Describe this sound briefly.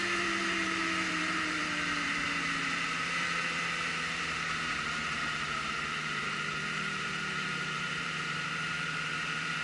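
Snowmobile engine at full throttle.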